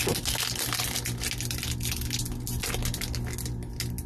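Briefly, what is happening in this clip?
Foil wrapper of a Pokémon trading-card booster pack being torn open and crinkled by hand.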